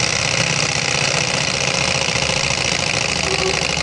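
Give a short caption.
Small model hot-air Stirling engine running with a fast, steady mechanical clatter from its piston and flywheel linkage.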